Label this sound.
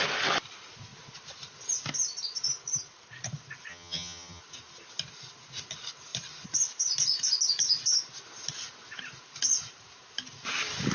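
cloth wiping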